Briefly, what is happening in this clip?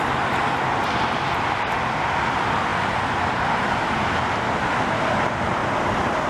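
Steady highway traffic noise from passing cars.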